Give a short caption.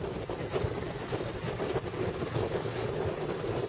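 Motorcycle running at steady road speed, its engine drone mixed with wind rushing over the microphone.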